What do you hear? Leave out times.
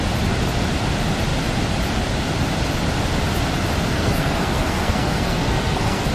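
Steady rush of falling water from Niagara's Horseshoe Falls, an even noise that holds constant with no breaks or distinct events.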